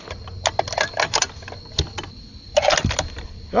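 A scatter of sharp clicks and light clatter from a shooting chronograph and its sky-screen arms being handled and set up, with a short rustling burst about three seconds in.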